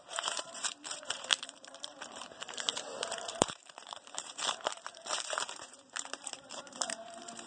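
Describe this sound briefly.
A foil trading-card pack crinkling and being torn open by hand: an irregular run of sharp crackles and short rips.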